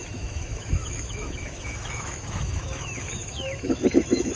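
Insects trilling steadily in tall grass, with scattered short falling chirps. A brief burst of low pulsed sounds about four seconds in is the loudest moment.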